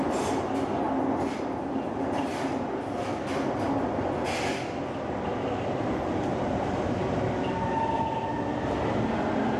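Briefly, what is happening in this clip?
SMRT C151 metro train heard from inside the passenger car while running through a tunnel: a steady rumble of wheels on rail, with scattered clicks throughout.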